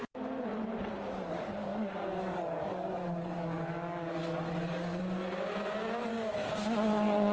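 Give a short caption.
Rally car engine revving hard, its pitch rising and falling through the gears as cars pass on the stage.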